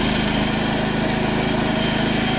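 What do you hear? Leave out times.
Minitractor engine running steadily under way, its note holding even throughout.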